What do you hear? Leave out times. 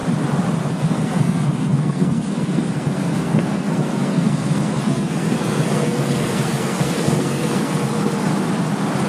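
Steady rush of wind over the microphone of a camera mounted on the roof of a moving car, with road and tyre noise underneath.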